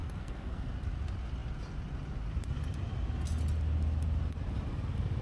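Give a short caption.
Busy street market ambience dominated by the steady low rumble of motor traffic.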